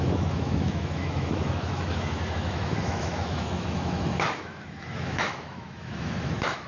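Steady low rumble of armored riot-control vehicles running close by. About four and a half seconds in, three sharp bangs follow, roughly a second apart.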